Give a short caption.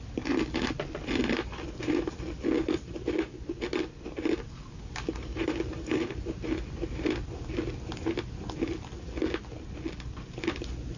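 Close-miked biting and chewing of a cupcake topped with crunchy cereal pieces and candy, with sharp crisp crunches.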